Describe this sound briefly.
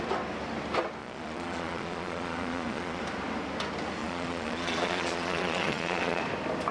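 Cat 352F hydraulic excavator's 15.2-litre Cat C15 ACERT diesel engine running steadily under load, with frequent clanks and scraping of concrete demolition rubble in and against the steel bucket as it digs and loads a tipper truck.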